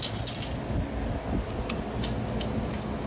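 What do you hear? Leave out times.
Drink vending machine's elevator delivery mechanism at work.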